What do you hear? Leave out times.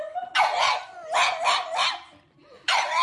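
Black pug howling: four long, wavering cries with short yips between them.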